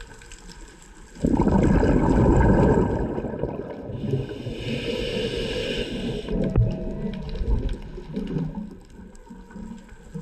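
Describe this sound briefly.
A scuba diver breathing through a regulator underwater.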